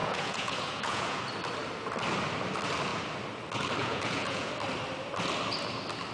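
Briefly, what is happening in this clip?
A basketball bouncing on a hardwood gym floor.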